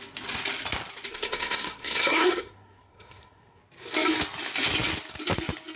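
Coins clattering as they are poured out of a cylindrical coin container into a plastic bowl full of coins, in two bouts with a short pause between them.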